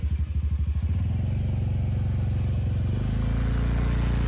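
Motorcycle engine running loud and close, with a fast even low pulse that smooths out after about a second, its note dropping deeper and steadier about three seconds in.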